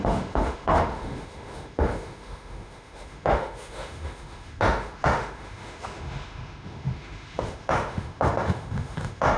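Chalk writing on a blackboard: irregular short taps and scrapes as words are written out, coming more quickly in the second half.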